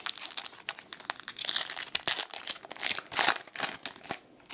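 Foil wrapper of a Bowman Chrome baseball card pack crinkling and tearing as it is ripped open by hand, a dense run of crackles that stops near the end.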